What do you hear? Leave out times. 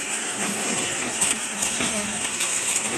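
CHLB CB-450XWS flow-wrapping packing machine running: a steady dense hiss with a fine rattle of many small clicks from its belt and mechanism.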